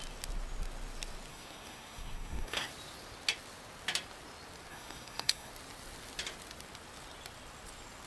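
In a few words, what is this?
rain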